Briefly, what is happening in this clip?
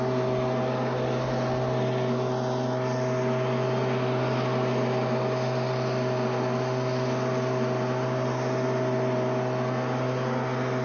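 Stihl two-stroke leaf blower running at a steady speed, blowing dry leaves.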